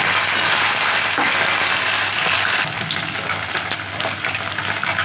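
Fish pieces frying in mustard oil in a kadai, a steady sizzle that breaks into scattered crackles in the second half. A metal spatula scrapes and taps the pan as the pieces are turned over.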